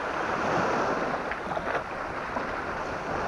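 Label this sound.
wind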